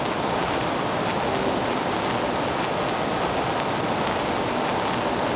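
Steady, even gymnasium background noise during a basketball game, crowd and room sound blurred together, with a few faint sharp ticks.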